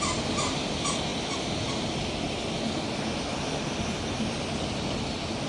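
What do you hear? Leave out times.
Hail falling steadily in a heavy hailstorm, an even constant hiss of stones striking the ground and surfaces. A few short sharp sounds cut through it.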